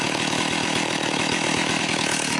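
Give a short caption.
Stihl 038 Farm Boss two-stroke chainsaw idling steadily.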